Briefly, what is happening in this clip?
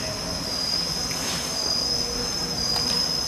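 Steady, high-pitched insect drone of forest crickets or cicadas, with a few faint short chirps and light clicks scattered through it.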